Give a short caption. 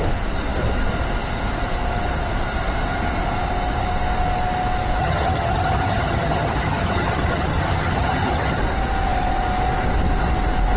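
Kintetsu 2050 series electric train running at speed.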